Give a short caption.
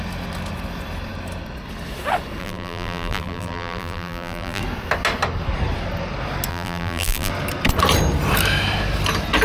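Metal clinks and clanks of ratchet tie-down straps being handled and their hooks taken off a curtain-sider trailer's side rail, coming in several short clusters over a steady low rumble.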